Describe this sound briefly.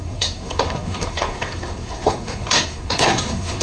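Small metallic clicks and taps of a bolt and spacer being worked through a steel ATV foot peg bracket by hand.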